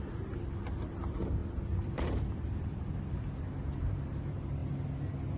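The rear tailgate of a Toyota Wish minivan is slammed shut with one loud thud about two seconds in, after a few light clicks. A steady low hum runs underneath.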